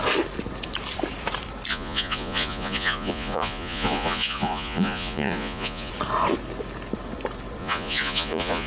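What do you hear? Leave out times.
Close-miked eating sounds: wet biting and chewing of saucy, braised food eaten by hand, with a dense, irregular run of short sharp mouth clicks and smacks.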